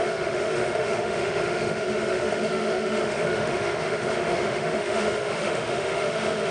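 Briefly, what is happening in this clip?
Small Bedini SSG-style pulse motor running at speed, its rotor spinning fast. It makes a steady mechanical hum made of several fixed tones, with no change in speed.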